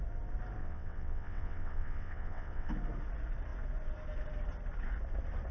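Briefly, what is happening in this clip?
A 2015 Jeep Wrangler Unlimited Rubicon's 3.6-litre V6 running at a slow crawl over a rough dirt trail, heard from inside the cab, with a heavy rumble and a faint whine that drifts slightly up and down in pitch.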